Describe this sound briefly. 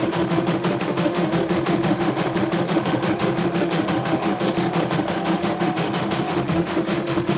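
CNY E900 computerized embroidery machine stitching at its set speed of 650: a fast, steady needle clatter over a motor hum.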